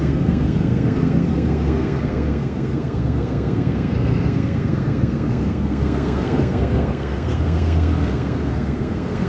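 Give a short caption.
Motorcycle riding in heavy traffic, its engine and road noise steady throughout, with large trucks running close alongside as it passes them.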